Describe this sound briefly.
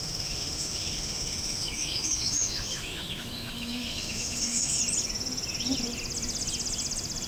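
Birds singing in a northern forest.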